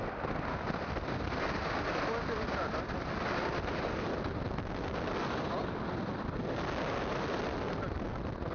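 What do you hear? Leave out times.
Airflow buffeting the microphone of a camera on a tandem paraglider in flight: a loud, steady rush of noise that wavers slightly in strength.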